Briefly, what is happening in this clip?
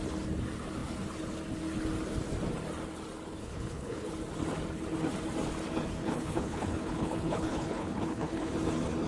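Jetboat running on the river: a steady pitched hum from its Berkeley jet drive and engine over the rush of water and wind.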